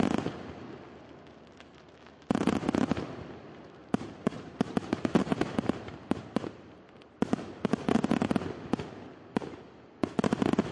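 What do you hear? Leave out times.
Aerial firework shells bursting.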